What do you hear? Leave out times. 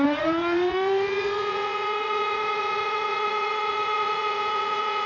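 E57 electro-mechanical rotary siren sounding a test alarm. Its falling tone winds down.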